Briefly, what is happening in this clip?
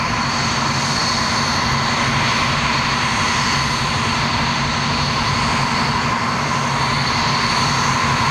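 Dassault Mirage 2000 fighter's single SNECMA M53 turbojet running at ground idle or taxi power: a steady jet roar with a high whine.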